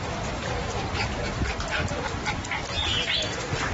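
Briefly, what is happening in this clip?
Miniature Schnauzer dogs and puppies playing: light panting and scuffling on the paving, with a few short high chirps.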